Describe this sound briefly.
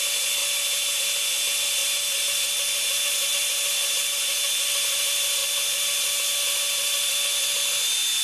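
DeWalt portable band saw running steadily as it cuts through 3/4-inch square mild steel bar, a hissy whine with a faint steady tone.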